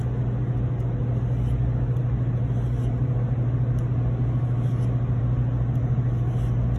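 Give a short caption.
Steady low hum of kitchen machinery.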